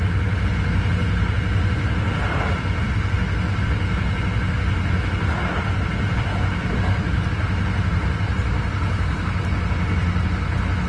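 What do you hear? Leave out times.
Hankyu 9300 series electric train running at a steady speed, heard from inside the passenger car: a steady rumble of wheels on rail under a steady motor whine, with a few brief knocks.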